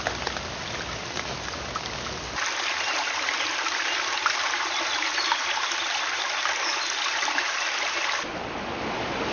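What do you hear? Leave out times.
Steady water noise.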